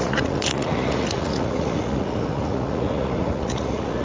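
A few faint crackling, crunching clicks from shell peanuts in the first second and a half, then only a low, steady background rumble.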